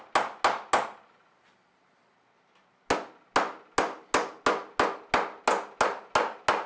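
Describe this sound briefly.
Plastic mallet hammer-forming the edge flange of a 0.025-inch aluminium wing rib clamped between form blocks.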